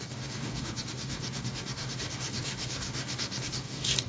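Wax crayon rubbed rapidly back and forth on paper, coloring in a solid area: a faint, even run of quick strokes.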